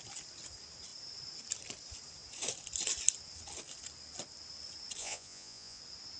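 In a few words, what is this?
leaf litter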